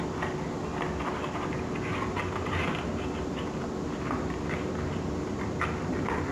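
Folded origami paper units rustling and crinkling as they are handled and slotted together by hand, with a few sharper paper clicks in the second half.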